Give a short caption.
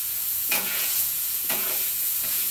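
Chuck steaks sizzling steadily in butter on a thick griddle, with scattered clicks and scrapes of metal utensils against the griddle as the steaks are turned and moved.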